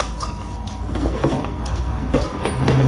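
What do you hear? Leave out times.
Scattered light clicks and handling rattle from a plastic drill-bit case as a 5/16-inch drill bit is taken out of it.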